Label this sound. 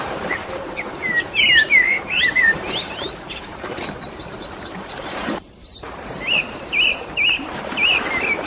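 birds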